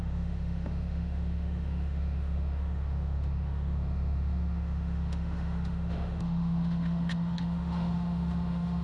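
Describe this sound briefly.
Hand ratchet clicking in quick runs as the turbo oil supply line fittings are tightened.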